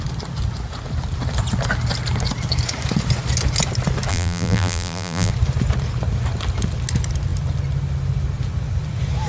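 Horse's hooves beating on a dirt arena at a lope, loudest as the horse passes close about three and a half seconds in, then fading as it moves away.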